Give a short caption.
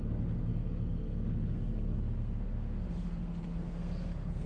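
Cat 304E2 CR mini excavator's diesel engine running steadily.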